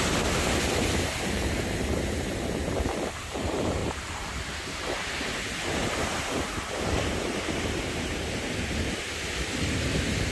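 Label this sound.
wind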